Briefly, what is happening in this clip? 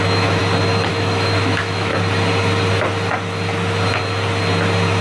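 Hetty HET 160 bagged cylinder vacuum cleaner running steadily, a motor hum with a thin high whine, with scattered clicks and knocks as its plastic nozzles and wand are handled.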